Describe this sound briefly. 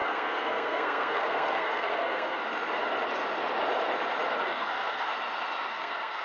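A JR East 205 series (600 subseries) eight-car electric train running past.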